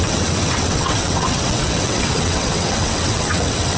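A dog licking and smacking at its food: a few faint, short mouth clicks about a second in and again near the end, over a steady background hiss.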